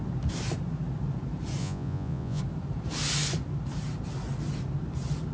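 A hand rubbing over an adhesive stencil on a board, smoothing it down in several short, soft swishing strokes; the longest and loudest comes about three seconds in.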